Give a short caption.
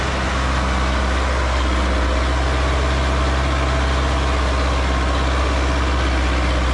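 Sonalika tractor's diesel engine running steadily with a deep low hum as it pulls a trolley loaded with earth.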